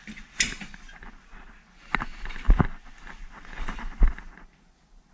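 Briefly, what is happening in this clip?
Handling noises: scattered sharp knocks and scuffs of metal snake tongs on a wooden floor, with rustling movement around them, as a black mamba is worked with the tongs.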